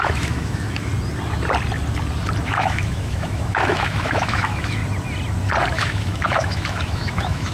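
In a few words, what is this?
water splashing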